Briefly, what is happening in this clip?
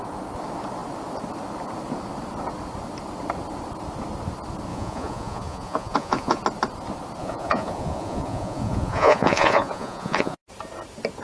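Single-burner propane camp stove running steadily under a steel pot, with a few isolated clicks and a quick run of ticks.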